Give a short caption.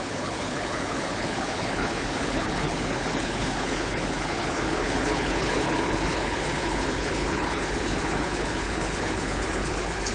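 PKP Cargo ST44 (Soviet M62 'Taigatrommel') diesel locomotive running past with its two-stroke V12 diesel engine, a steady engine rumble mixed with wheel and rail noise.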